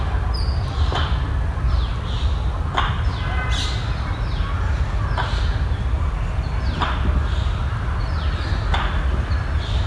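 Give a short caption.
Many birds calling in the trees.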